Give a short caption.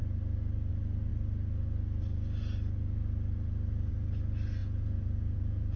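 Steady low drone of an idling diesel engine, with a couple of light knife-on-cutting-board sounds as canned biscuits are cut.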